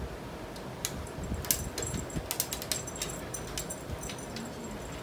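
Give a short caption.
Irregular light clicks and small metallic jingles as a cat wand toy and a mesh net are swung about over carpet.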